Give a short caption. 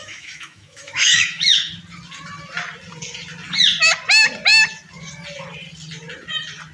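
Indian ringneck parakeets chattering and squawking.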